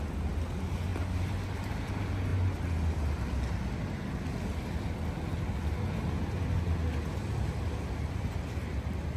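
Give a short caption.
Rain and traffic on a wet city street: a steady hiss of rain and tyres on wet pavement over a constant low rumble.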